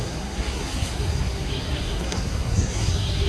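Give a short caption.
Outdoor ambience with birds calling.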